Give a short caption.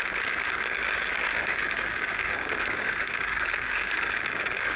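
Bicycle riding over block paving: a steady tyre hiss with frequent sharp rattles and knocks as the bike and camera jolt over the paving.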